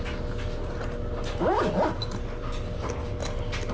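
A dog whining: two short high, sliding whimpers about halfway through, over a steady low hum.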